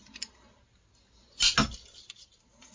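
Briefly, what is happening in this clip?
Victorinox Ranger 78 multitool pocket knife being handled.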